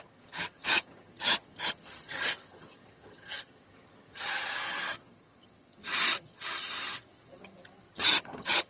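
Aerosol carb cleaner sprayed onto a clutch flywheel in a run of short bursts, with a few longer sprays, to strip off grease.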